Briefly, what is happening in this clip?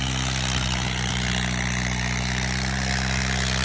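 Diesel engines of two farm tractors, a Swaraj 855 FE and a John Deere, running hard under heavy load while pulling against each other on a chain.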